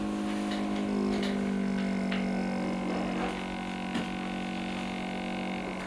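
A low steady hum with a few faint clicks.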